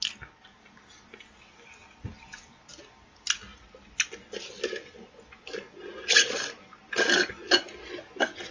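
Mouth sounds of eating and drinking: quiet chewing, then sipping a drink through a straw, with swallows. The louder sounds come in the second half.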